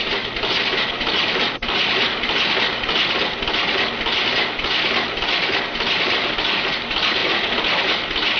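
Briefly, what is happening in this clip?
A machine clattering steadily in a fast, even rhythm, with a few sharp clicks.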